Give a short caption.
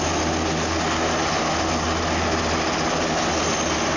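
Aircraft engines running steadily, with a low pulsing drone under several steady pitched tones.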